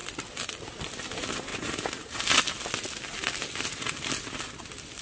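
Wood campfire crackling and popping, a dense run of sharp little cracks over a steady hiss, growing louder for a moment about halfway through.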